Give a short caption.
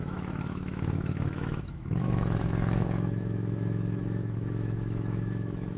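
Cruiser motorcycle engine running at a steady cruising pace, with wind and road noise.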